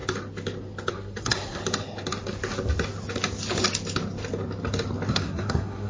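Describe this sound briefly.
Quick, irregular clicking from a battery quartz clock movement as its time-setting knob is turned by hand to move the hands, with a low steady hum underneath.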